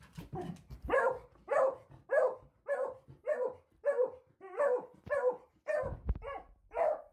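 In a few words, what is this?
dog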